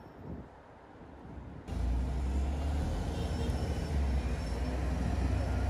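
Street traffic noise heard from a moving bicycle, with heavy low wind rumble on the microphone. It jumps suddenly louder about two seconds in.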